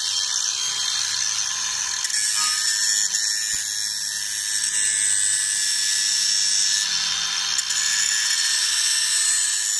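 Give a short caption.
Makita DGA504Z 18 V brushless cordless angle grinder with a Makita grinding disc, grinding the edge of a steel plate under light pressure: a steady, high-pitched grinding hiss.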